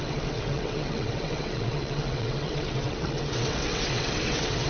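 A plastic-gloved hand squeezing dye-soaked cotton yarn makes a faint wet rustle over a steady low hum. The rustle gets a little louder about halfway through.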